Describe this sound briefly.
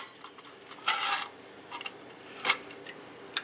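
Small metal carburetor parts clicking and clinking as they are picked up and set into the parts basket of a carburetor-cleaner dip can.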